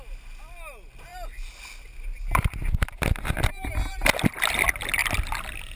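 Water splashing and bubbling against a GoPro camera as it is dipped below the sea surface, a dense run of irregular splashes and rushes starting about two seconds in. Before that, several short high calls that rise and fall in pitch.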